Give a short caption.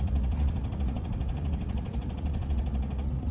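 Touchscreen control panel giving short high beeps as its keys are pressed, in small clusters of quick presses, over a steady machine hum with a few light clicks.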